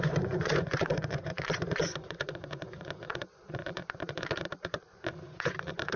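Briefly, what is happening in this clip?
A bicycle ridden over a rough, mud-crusted street.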